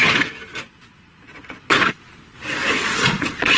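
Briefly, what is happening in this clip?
A power tool runs in two long spells.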